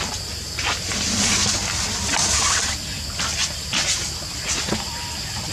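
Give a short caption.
Irregular crinkling and rustling of a paper wrapper handled by a long-tailed macaque.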